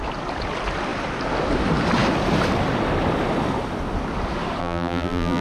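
Small ocean waves breaking and washing through the shallows right around a camera held at water level, a steady surf wash that swells louder about two seconds in, with wind buffeting the microphone.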